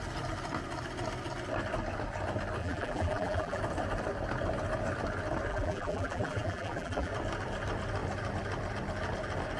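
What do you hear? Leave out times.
Metal meat grinder running steadily with its large wheel spinning, a constant mechanical hum as it grinds ice cream wafer sandwiches to a soft paste.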